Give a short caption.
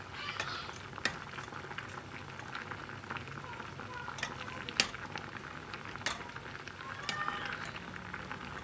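Pumpkin chunks boiling in water in a stainless steel pot, bubbling steadily. A few sharp clinks of a metal ladle against the pot.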